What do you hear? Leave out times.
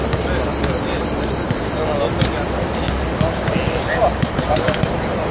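Footballs being kicked and passed on a grass training pitch: sharp thuds at irregular intervals.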